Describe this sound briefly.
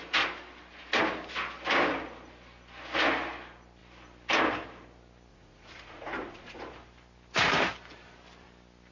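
A string of irregular knocks and clunks as a man rummages inside the drum of a front-loading washing machine.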